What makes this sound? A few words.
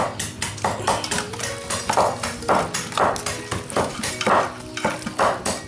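kitchen utensils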